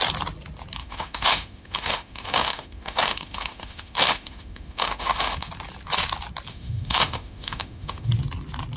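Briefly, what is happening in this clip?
A 5x5x5 Rubik's cube being turned by hand.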